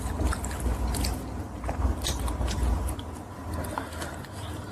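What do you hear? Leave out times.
Close-up mouth sounds of a person biting and chewing chicken wings, with scattered sharp clicks of bites and chewing.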